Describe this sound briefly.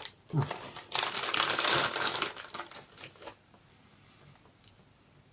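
Plastic bag of popcorn crinkling in several irregular bursts as a hand rummages in it, with popcorn being chewed in the quieter gaps.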